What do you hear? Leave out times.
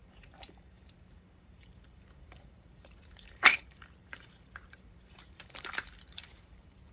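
Clear, bead-filled jiggly slime being squeezed and stretched by hand in a glass bowl, making wet squishing, clicking and crackling.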